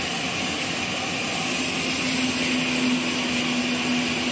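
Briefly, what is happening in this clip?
Horizontal band sawmill running, its blade cutting lengthwise through a log on the trolley carriage with a steady mechanical noise.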